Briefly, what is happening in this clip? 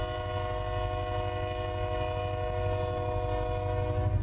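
EMD GP38-3 diesel locomotive's air horn blowing for a grade crossing: a long blast, a short one and another long one, over the low rumble of its engine. As the locomotive passes, it gives two more short horn blasts, and freight cars follow with clicking and rattling wheels over the rail joints.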